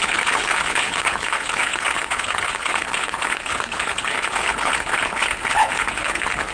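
Audience applauding: many hands clapping in a dense, even patter, with a brief call rising over it about five and a half seconds in.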